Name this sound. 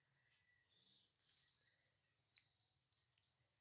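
monkey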